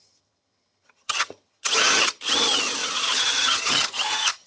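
Handheld power drill boring through a steel plate with an oiled bit. It runs in a few short bursts, then for about two seconds without stopping, its whine shifting in pitch.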